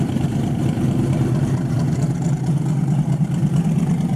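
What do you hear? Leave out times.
Hot-rod speedster's engine running at low revs through its handmade side pipes as the car pulls away slowly.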